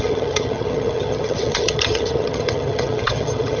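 Sharp clicks and taps of small hard parts being handled as a MacBook Pro Retina display assembly and its plastic hinge-cover strip are fitted, with three louder clicks, two about halfway through and one about three seconds in, over a steady low hum.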